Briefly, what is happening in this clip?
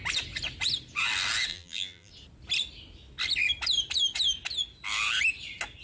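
Young Javan myna singing on and on: a fast string of sharp clicks and chattering notes mixed with harsh squawks. A few rising whistled slides come in between.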